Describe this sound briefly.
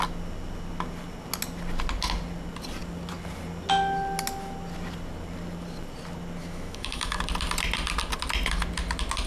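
Typing on a Tofu 60 mechanical keyboard with a brass plate, lubed and filmed Everglide Dark Jade tactile switches and PBT OEM keycaps.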